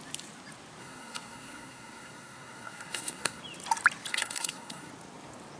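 Water dripping and splashing into a plastic bucket as wet hands are dipped and shaken over it, a quick cluster of small plops and splashes from about three to four and a half seconds in.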